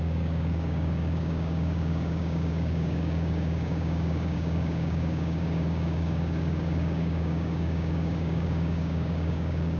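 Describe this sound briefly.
Piston engine and propeller of a light high-wing airplane droning steadily in flight, heard loud from inside the cabin.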